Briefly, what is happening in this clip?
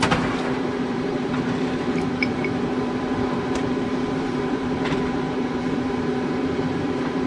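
A steady mechanical hum with a constant low tone runs throughout.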